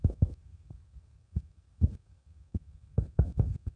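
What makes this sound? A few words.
microphone noise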